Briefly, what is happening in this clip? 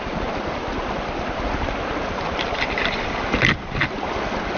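Steady wind rushing through the woods and over the microphone.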